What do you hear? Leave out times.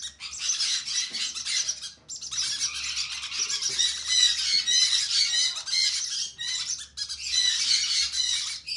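Conure chicks giving harsh, rapid begging squawks while being hand fed: a near-continuous chatter broken by brief pauses.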